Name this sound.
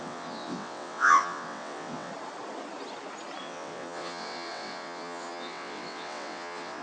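animal call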